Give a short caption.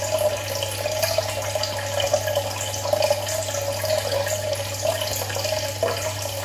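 Steady trickling and bubbling of aquarium water over a constant low hum, with occasional small drips and ticks.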